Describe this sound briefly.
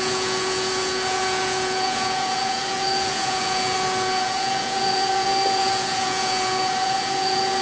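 CapSpray HVLP turbine sprayer running with a steady whine. A higher hiss cuts in and out several times as the spray gun is triggered on and off.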